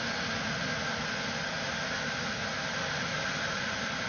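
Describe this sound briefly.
Twin turboshaft engines of a Eurocopter EC135 helicopter starting and spooling up: a loud, steady turbine noise with a whine that slowly rises in pitch, as the main rotor speeds up.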